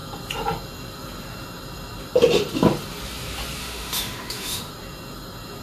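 Metal spoon clinking and scraping against a ceramic bowl as beans are scooped up and eaten, with a few sharp clinks about three and a half to four and a half seconds in. A louder brief sound comes about two and a half seconds in.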